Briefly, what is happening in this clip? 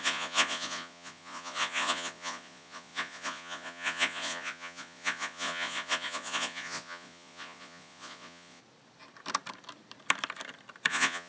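E-Element mechanical gaming keyboard with red (linear) switches being typed on. The keystrokes come in quick runs with short pauses between them.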